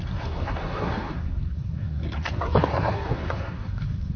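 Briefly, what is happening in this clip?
Shallow water splashing and sloshing as a golden retriever puppy runs and wades through it, heard from a GoPro strapped to the dog's harness.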